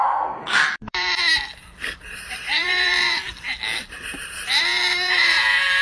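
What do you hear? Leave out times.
Goats bleating: a run of about four or five loud, drawn-out calls that rise and fall in pitch.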